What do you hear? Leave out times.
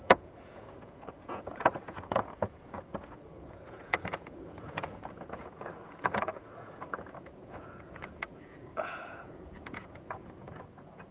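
Scattered clicks and knocks, with rustling between them, as a plastic footwell cover panel over the blower motor is handled and fitted back into place by hand.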